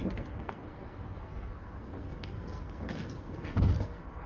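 Car door sounds: a short knock and rattle at the start, then the door shut with a deep thud about three and a half seconds in, the loudest sound, with faint handling clicks between.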